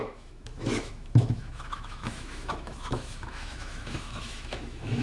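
A bone folder rubbing along score lines in cardstock while the sheet is creased and folded, in soft scraping strokes. There is a sharp tap just after the start and a louder one about one and a half seconds in.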